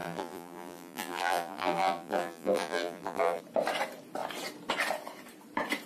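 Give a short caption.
A metal spoon scraping and knocking against a stainless-steel mixer-grinder jar and bowl as thick ground rice batter is emptied out: irregular clinks and scrapes.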